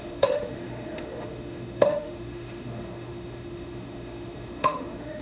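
A metal spoon scraping cooked sisig out of a cooking pan into a stainless steel tray, clinking sharply against the metal three times with a short ring each time, over a faint steady hum.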